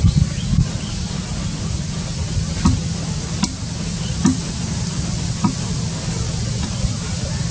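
A steady low rumble with a handful of sharp, separate clicks and snaps spread through it, a second or more apart.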